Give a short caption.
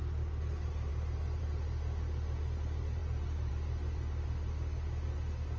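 2021 two-ton Maratherm heat pump outdoor unit running in cooling mode: a steady low hum from its compressor and condenser fan.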